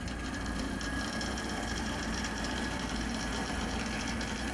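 HO scale brass model of an SP&S Z-8 4-6-6-4 Challenger steam locomotive running on track: its can motor and drive gears whir steadily, with a fine rapid ticking of the wheels and mechanism.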